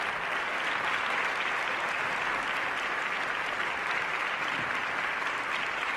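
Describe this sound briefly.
Concert-hall audience applauding.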